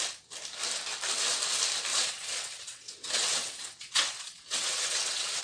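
Crinkly packaging wrap being rustled and pulled off by hand as a ring light is unwrapped, going on in stretches with a few brief pauses.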